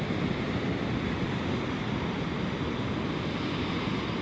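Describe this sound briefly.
Wind blowing across the microphone over the sea, a steady rushing noise, with a few faint clicks.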